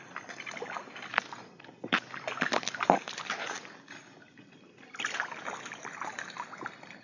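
Water splashing and sloshing close by in irregular bursts as a wading angler brings in a hooked fish, easing off for a moment about four seconds in and again near the end.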